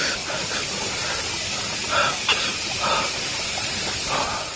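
Short mouth noises of a man eating, chewing and smacking, every second or so over the steady rush of a shallow stream.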